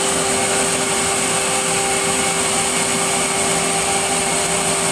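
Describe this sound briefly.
Sawmill circular saw bench running with a steady whine while its blade cuts through timber being fed across the table.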